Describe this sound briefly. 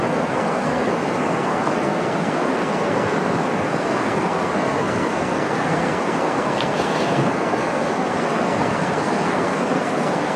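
Steady rush of a flowing river, with three short splashes.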